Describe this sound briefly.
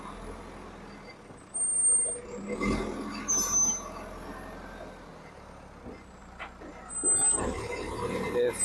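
Backhoe loader's diesel engine running while its front bucket tips rock and dirt into a steel dump-truck bed.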